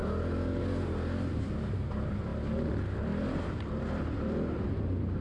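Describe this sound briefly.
The engine of an off-road race machine, ridden hard over rough trail and heard close up. It revs up and down continuously.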